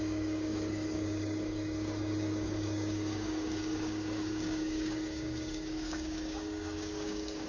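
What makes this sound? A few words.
pressure washer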